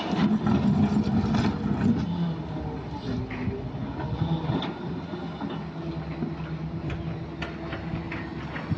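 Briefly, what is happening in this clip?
Hitachi hydraulic crawler excavator's diesel engine running steadily under load as it digs and swings, with several louder bursts of noise as the bucket works the soil and rock.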